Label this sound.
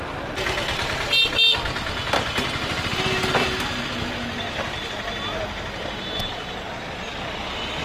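vehicle horn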